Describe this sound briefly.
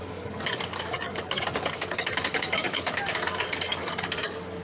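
Heavy piling-site machinery.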